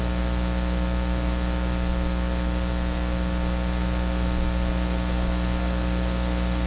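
Steady electrical mains hum, a stack of even tones over a layer of hiss, picked up in the recording.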